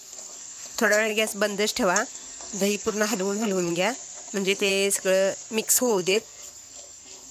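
A woman speaking in short phrases, over a steady high-pitched whine in the background.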